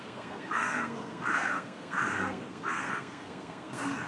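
A crow cawing over and over: five harsh caws about 0.7 s apart, starting under a second in, the last one a little fainter.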